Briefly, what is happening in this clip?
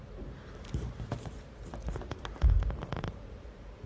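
Handling noise from a hand-held phone: low bumps.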